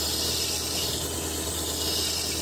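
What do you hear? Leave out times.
Faceting machine's lap spinning with a piece of Oregon sunstone held against it, a steady motor hum under a gritty rubbing hiss as the stone is ground.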